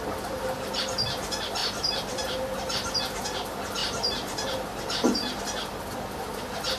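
Clusters of short, high chirps, like a small bird's, over a steady low hum, with a single click about four and a half seconds in.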